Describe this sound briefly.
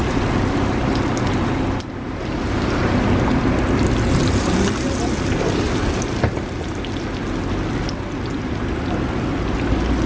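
Battered banana pieces deep-frying in hot oil in a stainless pan: a steady sizzle and crackle that gets fuller as more pieces go in.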